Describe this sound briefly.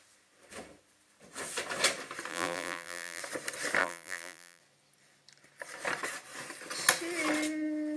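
Shopping and gift bags rustling and crinkling in repeated bursts as items are pulled out and handled.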